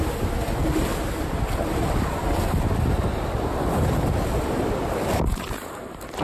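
Water rushing and splashing, with loud wind buffeting on the phone microphone, as an inner tube rides down an enclosed water slide and splashes out into the pool. The noise dips briefly near the end.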